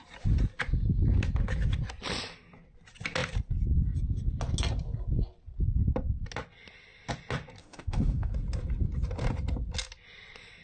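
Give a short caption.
Hard plastic clicking and clattering, with dull knocks and handling rumble, as a cordless vacuum's powered brush head is prised apart with a flat screwdriver and its plastic end cover comes off.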